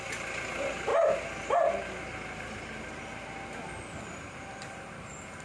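A dog barking twice in quick succession, about half a second in, over a steady background hum.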